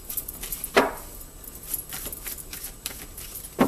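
Light clinking and rattling of small hard objects being handled, with two sharper taps, about a second in and near the end.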